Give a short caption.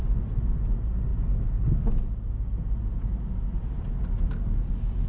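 Car driving on a snowy road: a steady low rumble of engine and tyres.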